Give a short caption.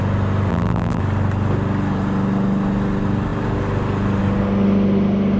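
A motor running steadily.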